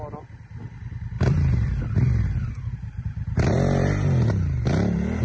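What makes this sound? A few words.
motorcycle engine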